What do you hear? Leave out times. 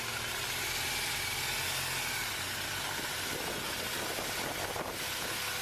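Police motorcycle engine running steadily as the bike is ridden, with continuous engine and road noise.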